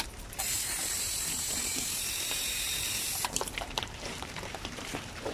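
Garden hose spray nozzle spraying water onto potted flowers: a couple of short spurts, then a steady hiss for about three seconds that stops, followed by scattered small drips and clicks.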